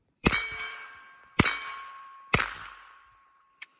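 Three suppressed gunshots from a handgun-style firearm, about a second apart, each a sharp report followed by a long metallic ringing that fades slowly. A short click sounds near the end.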